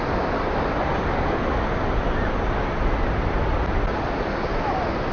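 Steady wash of surf from waves breaking along a sandy beach, mixed with a low wind rumble on the microphone.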